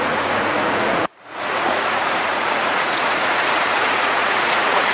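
Rushing water of a fast, turbulent creek: a steady, loud rush. It cuts out suddenly about a second in, then fades back up.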